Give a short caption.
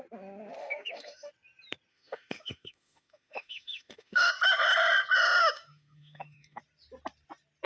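Aseel chickens clucking in short runs of rapid pulses.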